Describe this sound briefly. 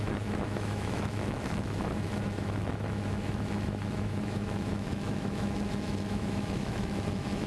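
Multirotor drone's motors and propellers buzzing steadily in flight, with wind noise on the microphone.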